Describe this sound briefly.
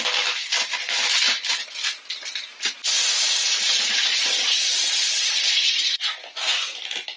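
A kitchen tap running and splashing as strawberries are rinsed under the stream.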